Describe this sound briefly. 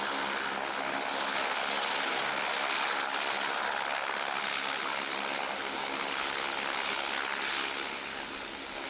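Saab 340 taxiing on its two General Electric CT7 turboprops.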